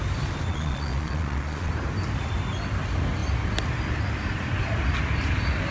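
Outdoor night background: a steady low rumble with faint, scattered high chirps and a single faint click about three seconds in.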